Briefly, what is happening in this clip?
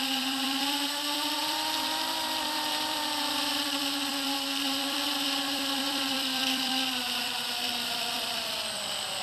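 FPV quadcopter's electric motors and propellers whining close up, picked up by the quad's own camera.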